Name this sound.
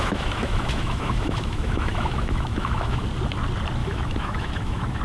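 dog swimming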